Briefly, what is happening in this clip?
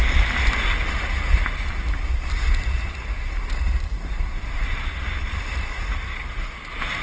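Snowboard sliding down groomed snow, its edge hissing and scraping in swells as the rider turns, with wind rumbling on the microphone.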